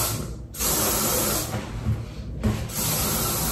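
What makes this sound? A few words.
hairspray can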